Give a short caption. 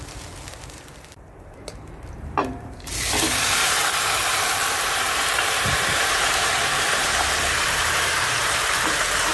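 Chicken pieces searing in a hot enamelled cast-iron pot.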